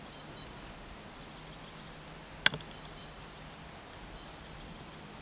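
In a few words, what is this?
knock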